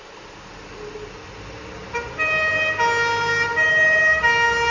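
An emergency vehicle's two-tone siren starts about two seconds in, switching back and forth between a lower and a higher pitch and getting louder. Before it comes in there is only a steady rush of heavy rain and floodwater.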